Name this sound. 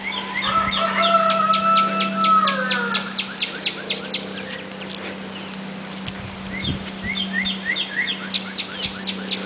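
rooster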